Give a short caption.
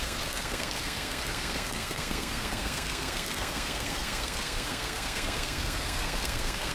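Steady rain falling on foliage and a wet paved path, with single drops ticking now and then.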